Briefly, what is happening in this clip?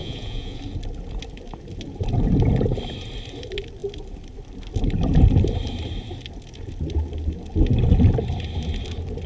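Scuba diver breathing underwater through a regulator.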